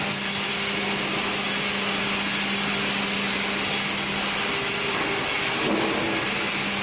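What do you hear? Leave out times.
Sawmill machinery running steadily: a constant mechanical hum with a steady low tone under a broad noise, as the log carriage travels along its rails toward the band saw.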